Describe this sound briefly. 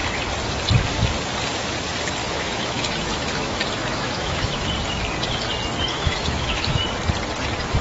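Wind buffeting the microphone in short low rumbles, several times, over a steady outdoor hiss.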